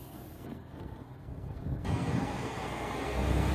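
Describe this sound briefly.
Diesel railcar engine running as a low rumble.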